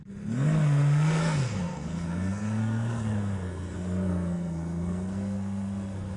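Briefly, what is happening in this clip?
Off-road race vehicle engine. It runs steadily at low revs.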